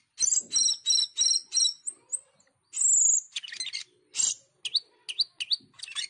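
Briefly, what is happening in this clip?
Asian glossy starling (cucak keling) singing in spurts: fast buzzy trills, high whistled notes and short chirps.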